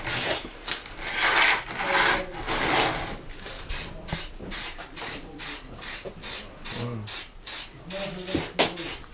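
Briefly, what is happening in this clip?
Aerosol spray paint can hissing.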